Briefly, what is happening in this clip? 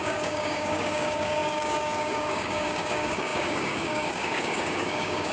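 Passenger train passing close by. A low rumble builds as it approaches.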